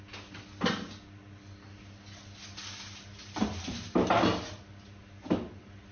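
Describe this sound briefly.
A series of knocks and clunks from kitchen cupboard doors being opened and shut and things being put away.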